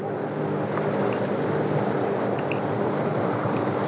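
Jet ski engine running steadily under load while towing a second jet ski whose engine has apparently failed, with the rush of water from its wake. The drone grows a little louder in the first second and then holds.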